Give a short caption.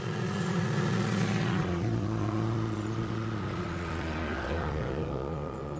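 A motor vehicle drives past.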